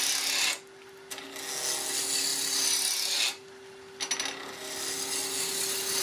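Turning tools cutting wood spinning on a wood lathe: a scraping hiss in three stretches, breaking off briefly about half a second in and again about three seconds in, over the lathe's steady motor hum.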